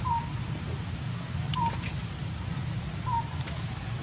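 A bird calls a short, slightly falling note, repeated about every second and a half, over a steady low rumble, with a few faint clicks.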